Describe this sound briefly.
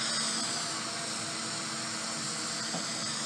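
The Great Elephant walking machine running: a steady mechanical rumble from its engine and hydraulics, with a hiss of water sprayed from its trunk.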